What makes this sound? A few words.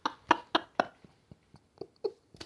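laughter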